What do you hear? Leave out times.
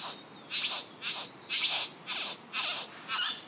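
Male satin bowerbird calling to a female at his bower in courtship display.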